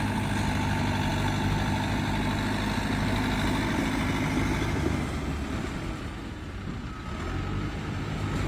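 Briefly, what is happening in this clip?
Heavy diesel engine of earthmoving machinery running steadily, its low drone rising and falling with load as it works.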